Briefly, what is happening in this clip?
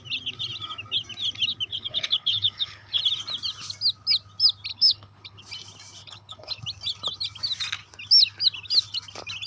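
A brood of young chicks peeping continuously, a dense run of rapid high chirps from many birds at once.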